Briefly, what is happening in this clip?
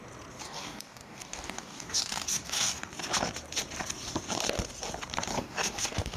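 Clear plastic card-binder sleeve pages crinkling and rustling as they are handled and turned.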